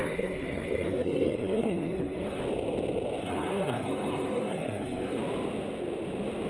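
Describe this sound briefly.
Wind buffeting a pole-mounted GoPro action camera's microphone in paragliding flight.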